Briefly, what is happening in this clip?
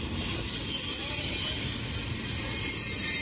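CSX double-stack intermodal freight train passing at close range: a steady rumble of wheels on rail.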